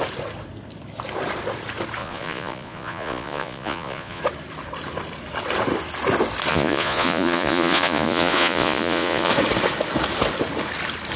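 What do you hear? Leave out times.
Water splashing and sloshing as a dog wades and swims in shallow seawater.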